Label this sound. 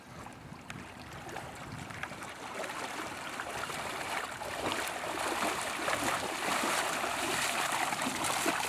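wading splashes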